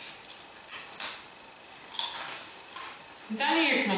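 A few small, sharp clicks and light rustling as picnic food and its wrappings are handled. A voice starts near the end.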